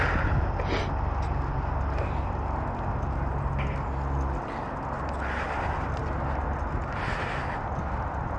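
Wind rushing over the microphone of a handlebar-mounted camera on a moving bicycle, a steady low rumble. The tyres are running over a wet, puddled towpath, with a few short hisses.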